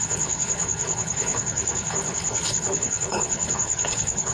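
A wire whisk stirs gram-flour batter in a plastic bowl, with one sharp knock of the whisk against the bowl a little past three seconds in. A cricket's steady high trill runs behind it.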